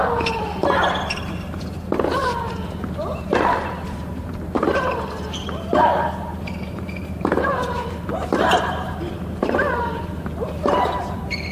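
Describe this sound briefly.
Tennis rally.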